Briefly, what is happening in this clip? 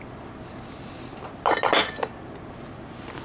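Porcelain cup clinking as it is set down on a hard surface.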